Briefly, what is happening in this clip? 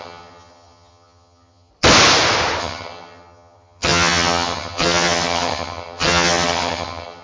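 Five shots from an SDS Lynx 12, a semi-automatic 12-gauge shotgun, coming quicker as they go.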